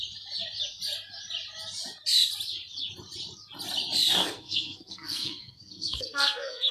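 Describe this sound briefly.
Birds chirping and twittering at intervals.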